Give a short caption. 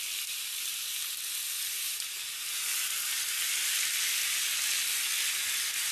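Bone-in chicken thighs sizzling in hot garlic oil in a frying pan, starting suddenly as the meat goes in and frying steadily after.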